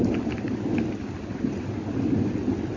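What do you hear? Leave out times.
Steady rain falling on pavement.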